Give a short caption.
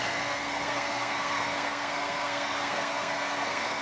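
Hair blow dryer running steadily on a continuous loud rush of air, with a steady motor hum underneath.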